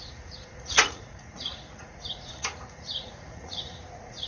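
Two sharp clicks, a loud one about a second in and a fainter one later, as the reassembled mower gear-drive parts are handled. Behind them a bird gives a short high chirp about twice a second.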